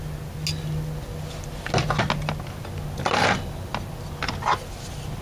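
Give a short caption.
Light clicks and scrapes of small carburetor parts and hand tools being handled on a workbench during disassembly of an Autolite 4100 carburetor.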